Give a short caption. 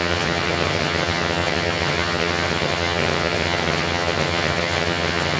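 Fisher & Paykel AquaSmart top-load washing machine with its drum spinning: a steady rushing noise with a faint low hum underneath.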